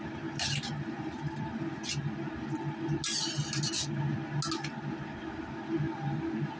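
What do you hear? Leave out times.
A spatula stirring coconut-milk broth with petai beans and pea eggplants in a metal wok, making irregular scrapes and knocks against the pan with liquid sloshing, over a steady low hum.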